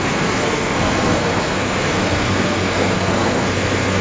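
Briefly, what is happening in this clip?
Steady machinery noise of a Swiss roll production line, with conveyor belts and their drives running and a low hum underneath.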